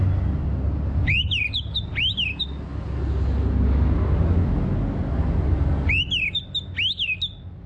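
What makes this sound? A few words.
thrush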